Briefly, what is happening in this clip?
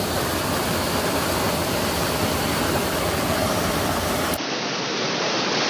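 Steady rush of water tumbling over rocks in a mountain stream.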